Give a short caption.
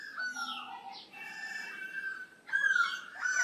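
Stork-billed kingfisher calling over and over, a loud series of repeated notes, with other birds chirping in the background.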